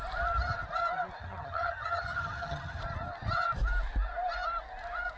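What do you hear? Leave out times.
A large flock of snow geese calling overhead: a dense, continuous chorus of many overlapping short, high honks.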